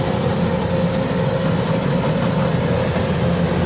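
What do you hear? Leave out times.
Kubota DC-105X rice combine harvester's diesel engine running steadily at an even pace, with a constant low drone and a steady mid-pitched hum over it.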